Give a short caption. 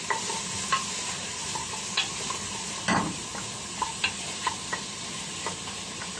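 Chopped onions sizzling in oil in a stainless steel pot, stirred with a wooden spoon that clicks and scrapes against the pot.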